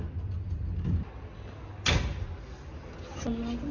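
Old cage elevator with a metal grille gate: a low rumble as the car runs, then a single sharp clunk about halfway through.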